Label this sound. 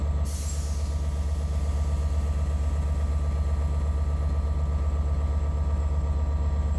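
diesel locomotive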